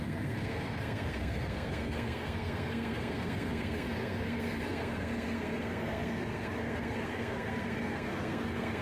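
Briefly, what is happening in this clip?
Freight train cars rolling past close by: the steady rumble and clatter of steel wheels on the rails, with a faint steady tone running underneath.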